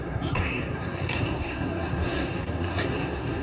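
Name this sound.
clicks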